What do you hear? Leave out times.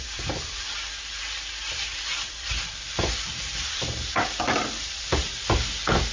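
Minced meat and chopped onion sizzling in olive oil in a frying pan, a steady hiss, with irregular knocks and scrapes of a wooden spatula stirring against the pan.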